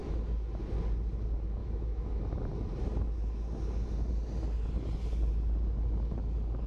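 Wind blowing across the microphone of a camera on a moving bicycle, a steady low rumble, with the hiss of cars on the wet road alongside.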